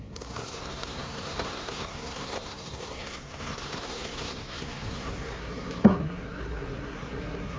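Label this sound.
sparkler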